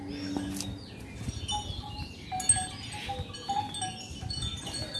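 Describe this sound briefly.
Birds chirping and calling repeatedly.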